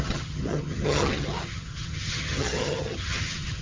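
Nylon tent fabric and gear rustling and rubbing as it is handled at the tent door, in irregular scuffing strokes with a low bump near the end.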